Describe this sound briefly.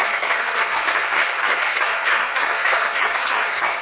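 Many people clapping, a dense and steady sustained applause with no break.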